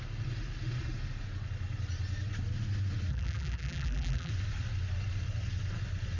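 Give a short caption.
Town street ambience, with a steady low rumble of road traffic.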